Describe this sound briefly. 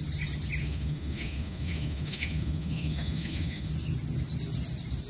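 Outdoor ambience: a steady high-pitched insect drone.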